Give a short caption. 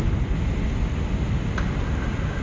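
Steady low machine hum with scattered clicks and knocks as a filament spool is unpacked and slotted into the material bay drawer of a Stratasys F123-series 3D printer.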